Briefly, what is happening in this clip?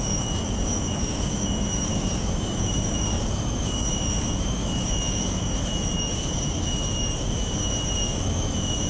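Steady low rumble with a few thin, steady high-pitched tones over it.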